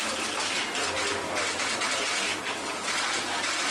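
Sheets of paper rustling and shuffling in irregular short bursts as documents are handled and signed.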